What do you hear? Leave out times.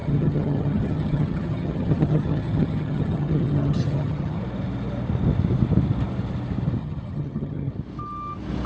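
Sperry rail-inspection hi-rail truck running on the track with a steady engine hum.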